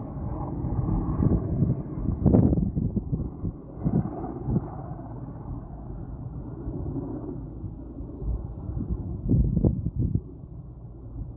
Apache flypast
air, flight, Helicopter, military